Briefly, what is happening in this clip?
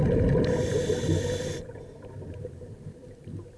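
A scuba diver's breathing through a regulator underwater.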